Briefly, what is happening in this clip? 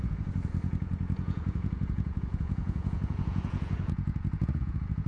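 Kawasaki Ninja 650 parallel-twin engine running at steady road speed under loud wind rush on the helmet-chin microphone.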